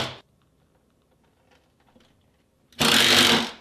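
Impact driver with a long bit extension driving screws into a butcher block countertop: a short burst ending just after the start, then a longer burst of about three quarters of a second about three seconds in, with near silence between.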